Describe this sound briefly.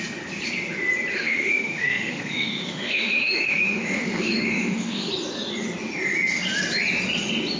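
Woodland songbirds chirping and warbling faintly and continually, over a low hum that comes and goes. A few short clicks are scattered through it, fitting fox cubs scrabbling in dry leaves.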